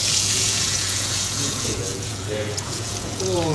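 Handheld sprayer at a shampoo basin spraying water onto a customer's hair in a steady hiss, switching on abruptly at the start.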